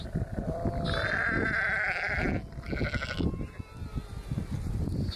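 Sheep and lambs bleating: three calls, the longest starting about half a second in and held for over a second.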